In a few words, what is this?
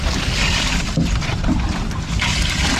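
water splash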